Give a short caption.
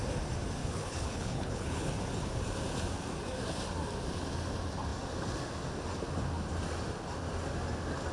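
Steady wind noise buffeting the microphone over surf and a low rumble of boat engines at a rough inlet.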